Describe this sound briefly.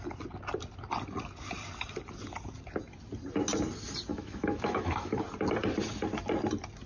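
American Bully eating and licking from a stainless steel bowl.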